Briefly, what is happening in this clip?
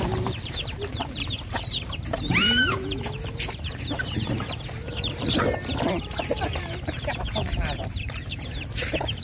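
Chickens clucking, with scattered short calls that bend in pitch, over a fast fine ticking in the background.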